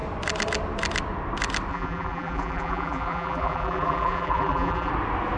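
Sony A7IV mirrorless camera shutter firing about four times in under two seconds, each shot a quick double click. Echoing traffic noise swells steadily behind it as a vehicle approaches.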